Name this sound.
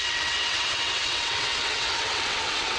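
jet airliner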